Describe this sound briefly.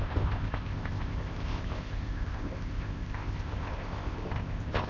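Steady wind rumble on the microphone over sea washing against the rocks.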